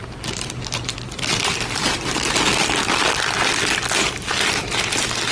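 Thin clear plastic bag crinkling and crackling in the hands in an irregular run, as a small bottle of clipper oil is taken out of it.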